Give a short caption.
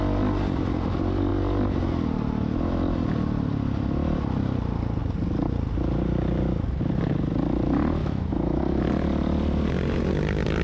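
Off-road motorcycle (dirt bike) engine running under way on a dirt trail, the pitch rising and falling as the throttle is worked.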